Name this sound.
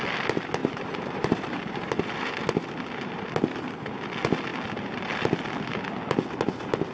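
fireworks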